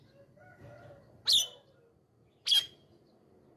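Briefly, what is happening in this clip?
Javan myna calling.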